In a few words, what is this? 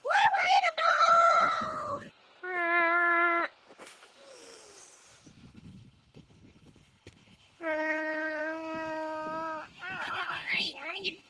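child voice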